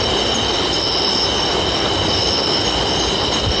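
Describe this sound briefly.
Insects chirping as a faint background ambience: several steady high trills overlapping, with one pulsing chirp above them.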